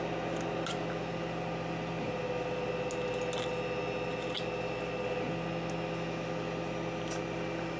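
A few short, sharp snaps and clicks of plastic support material being picked and broken out of a 3D-printed part with a small tool, the strongest about half a second in and again halfway through, over a steady background hum.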